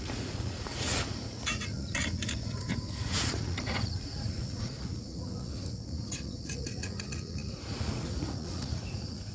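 Metal tongs clicking against a small metal camping pot as food is lifted out, a scatter of sharp clicks in the first half and again in the middle, over a steady background of crickets chirping.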